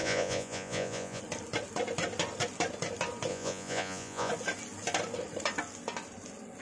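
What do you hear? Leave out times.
Long metal ladle scraping and clanking rapidly against a large black wok while stir-frying, over the sizzle of frying food.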